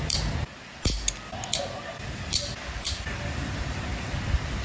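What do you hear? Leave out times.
Metal lever-type nail clipper snipping fingernails.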